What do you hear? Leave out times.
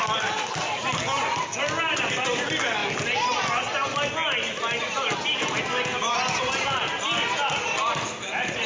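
Indistinct chatter and calls of young children and adults mixed with basketballs bouncing on a hardwood gym floor, a steady scatter of sharp bounces under the voices.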